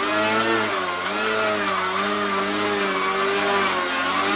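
Electric motor and propeller of a small foam 3D RC airplane hovering nose-up, a steady whine whose pitch keeps rising and falling as the throttle is worked to hold the hover, with a brief dip about a second in.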